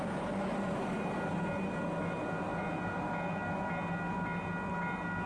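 KiwiRail EF class electric locomotive passing and running away down the track: a steady rumble with thin high whining tones, some pulsing on and off.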